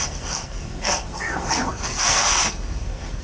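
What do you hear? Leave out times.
Kittens scuffling as they wrestle and pounce, making short, irregular scrapes and rustles of paws and bodies on brick paving.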